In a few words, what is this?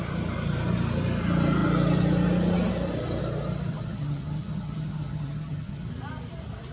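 outdoor ambience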